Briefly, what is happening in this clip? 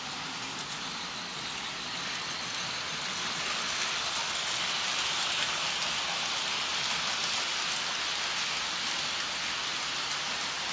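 Standard gauge tinplate toy trains running on the layout's metal track: a steady running noise of wheels on rails.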